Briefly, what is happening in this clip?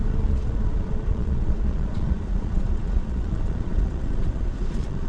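MMI Urby LE CNG city bus heard from inside while driving: its Iveco 3.0-litre CNG engine and Hi-Matic automatic gearbox, with a steady low rumble. The engine note drifts down early on.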